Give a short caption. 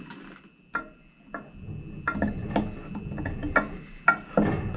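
Light, irregular clicks and handling noises from hands turning the head of a rotary fly-tying vise over and working the thread bobbin, about a dozen small ticks spread across the stretch.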